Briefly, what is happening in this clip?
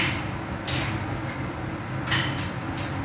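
Household cleaning and handling noises: about four short scraping or brushing strokes.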